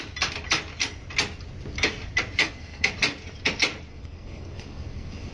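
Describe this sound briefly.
A long steel bandsaw blade clinking and rattling as it is handled and coiled.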